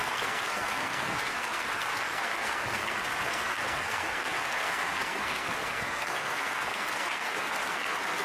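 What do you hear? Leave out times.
Audience applauding steadily in a concert hall, a dense, even patter of many hands clapping.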